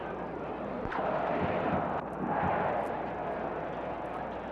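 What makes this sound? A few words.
voices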